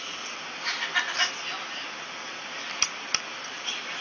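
Tinny audio of a zoo panda video played through a smartphone's small speaker: faint voices and animal calls over a steady hiss, with two sharp clicks about three seconds in.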